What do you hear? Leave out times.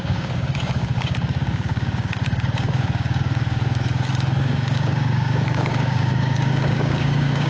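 Motorcycle engine running steadily while riding along, its pitch dipping and rising again a few times as the throttle changes.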